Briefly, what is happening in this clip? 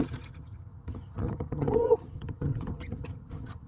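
Fishing gear being handled: scattered clicks, rattles and knocks.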